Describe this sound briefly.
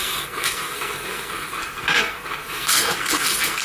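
Metal cutlery clinking and scraping on ceramic plates, with plates being picked up and set down.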